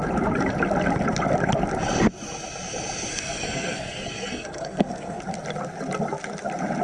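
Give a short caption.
Underwater noise picked up by an action camera in its waterproof housing.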